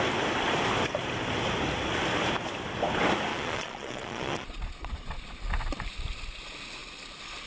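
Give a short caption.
Sea water sloshing and splashing around a sea kayak paddled close beside rock.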